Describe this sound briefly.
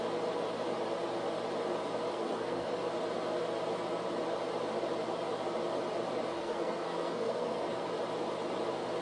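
Steady mechanical whir with a low hum.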